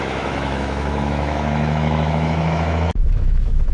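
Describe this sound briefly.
A motor vehicle engine running, its pitch slowly rising as it grows louder.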